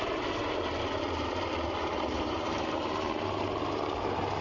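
NH90 military helicopter in flight, its twin turboshaft engines and rotor giving a steady, unbroken din.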